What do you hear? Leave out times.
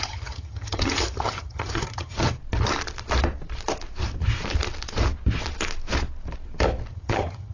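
Thick white fluffy slime being stretched, pressed and squeezed by hand, giving dense, irregular crackling and popping.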